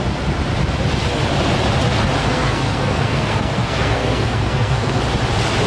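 Wind buffeting the microphone over the steady wash of open water, with a constant low hum underneath.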